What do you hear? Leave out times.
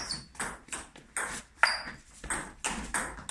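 Table tennis rally.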